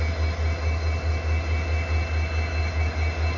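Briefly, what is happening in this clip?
Idling train locomotive, a steady low throb pulsing evenly, with faint steady whines above it.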